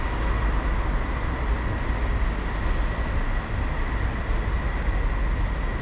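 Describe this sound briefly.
Steady rumble of slow traffic in a road underpass, with tyres on the wet road surface and a faint steady high tone.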